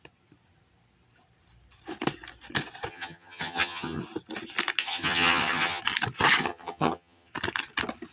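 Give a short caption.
Foil blind-box bag being crinkled and torn open by hand.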